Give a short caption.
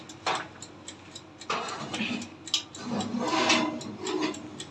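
Metal loaf pan going onto the wire rack of a toaster oven: scattered light clinks and knocks of metal on metal, with short scrapes as the pan slides in.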